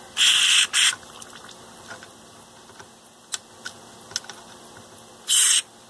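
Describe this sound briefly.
Aerosol can of Caig DeoxIT contact cleaner spraying through its extension straw into the control potentiometers, in hissing bursts.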